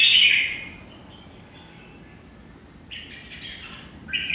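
Red-whiskered bulbuls calling: a loud burst of chattering calls at the start, a quiet stretch, then more calls from about three seconds in that grow louder near the end.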